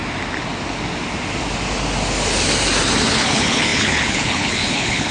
Sound effects > Vehicles
Car driving 14
Car sound recorded outdoors in Hervanta, Tampere using an iPhone 14 Pro. Recorded near a city street on a wet surface for a university vehicle sound classification project.
car, drive, engine, hervanta, outdoor, road, tampere